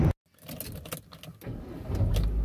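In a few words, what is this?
vehicle interior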